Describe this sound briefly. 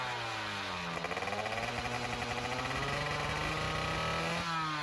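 Yamaha F1ZR 116cc two-stroke engine with an expansion-chamber exhaust being revved on the stand.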